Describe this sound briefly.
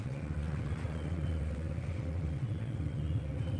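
Steady low background rumble.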